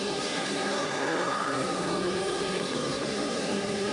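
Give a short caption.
Woodmaster thickness planer with a helical cutterhead running under load as it planes a hardwood board.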